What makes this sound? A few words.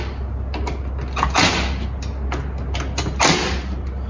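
impact driver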